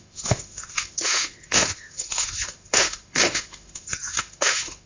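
A tarot deck being shuffled by hand: a run of short, uneven swishes and flicks, about three a second, as cards slide against each other.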